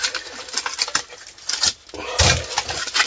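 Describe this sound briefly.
Microwave scrap parts being pulled apart and handled by hand on a cluttered workbench: scattered clicks, knocks and rustling.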